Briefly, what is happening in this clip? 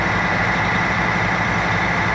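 A DAF truck's diesel engine runs steadily to power the Fassi F480 crane as its boom moves, with a steady high whine over the engine note.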